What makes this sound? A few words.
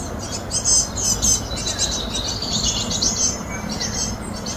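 bird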